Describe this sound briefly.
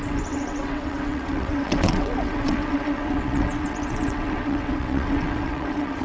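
Electric bike riding along a paved path: a steady motor whine at one constant pitch over wind and tyre noise.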